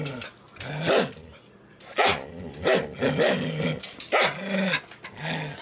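Samoyed barking about eight times in short, sharp barks mixed with lower, growly calls.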